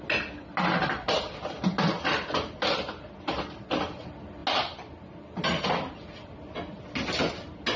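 Kitchen containers and utensils being handled: an irregular string of clatters and knocks, about two a second, some with a short ring.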